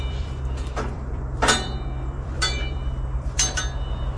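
Several light metallic clinks, about one a second, each ringing briefly, over a steady low hum.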